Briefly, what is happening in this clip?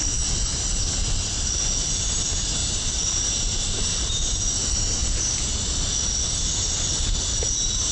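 Steady high-pitched chorus of night insects, with a pulsing, shimmering layer over a continuous drone.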